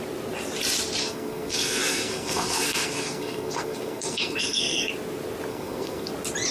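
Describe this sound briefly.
Cats and kittens playing on and around a cardboard scratcher: scratchy rustling and light taps of paws and claws.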